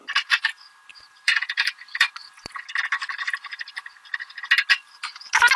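Small metal clinks, ticks and rattles from the stock steel feed handles being worked loose from a drill press hub with a screwdriver, with a louder burst of metal scraping just before the end.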